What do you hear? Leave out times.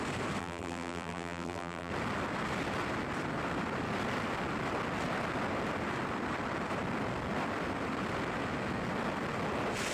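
Freefall wind rushing over the camera microphone during a tandem skydive with the drogue chute out: a loud, steady roar of air across all pitches.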